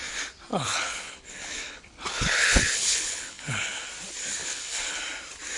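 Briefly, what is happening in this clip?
Hard, rapid breathing of a person out of breath while climbing a steep rock slope. There are a few short thumps among the breaths.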